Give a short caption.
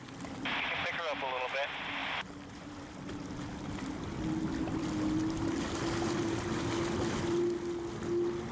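U-5 Graham Trucking unlimited hydroplane's turbine engine running at speed, a steady roar with a whine that climbs slowly in pitch.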